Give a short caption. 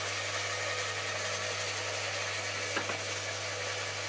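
Electric roller garden shredders, a Bosch AXT 2300 and an Atika LH 2500, running with a steady motor hum while thuja hedge cuttings are fed in and crushed. There are a couple of brief sharp cracks as twigs break.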